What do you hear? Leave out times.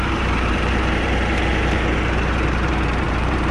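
Freightliner 122SD truck's diesel engine idling steadily.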